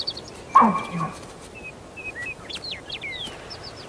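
An elk gives one short, pitched bleating call about a second in, with small birds chirping and whistling around it.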